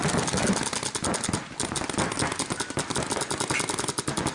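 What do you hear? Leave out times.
Paintball markers firing rapid, evenly spaced strings of shots.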